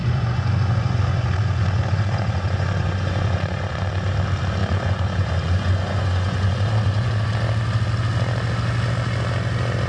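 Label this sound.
aircraft engine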